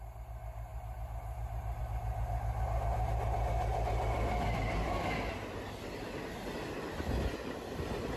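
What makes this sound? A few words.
freight train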